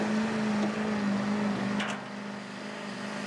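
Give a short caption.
Duramax diesel engine of a Chevrolet Silverado HD pickup running at steady high revs under full load while dragging a pulling sled, the pitch wavering slightly as it pulls.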